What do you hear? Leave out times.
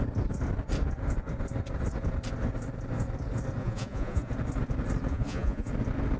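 Motorcycle being ridden along a road: the engine runs steadily under continuous road noise.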